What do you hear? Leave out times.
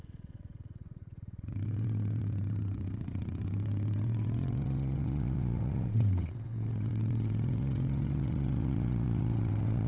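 Kawasaki W800's air-cooled 773 cc parallel-twin through its stock exhaust, running at low revs.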